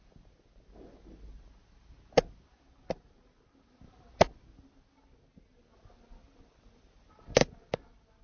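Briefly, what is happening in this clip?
Six irregular sharp clicks or knocks over a faint low background hum.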